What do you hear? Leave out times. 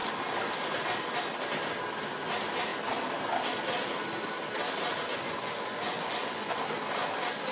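HSS step drill bit in a drill press cutting into a metal plate: a steady high-pitched metallic whine over the running drill, with scattered clicks and ticks as chips break off.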